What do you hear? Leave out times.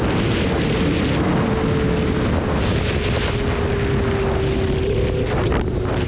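Motorcycle on the move.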